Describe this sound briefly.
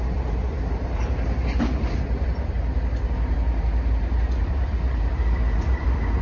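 Freight train with diesel locomotives and tank cars passing close by: a loud, steady, heavy rumble of engines and rolling wheels.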